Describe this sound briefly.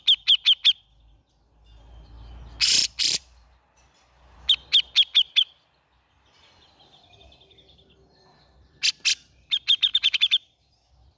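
Cucak jenggot (grey-cheeked bulbul) calling.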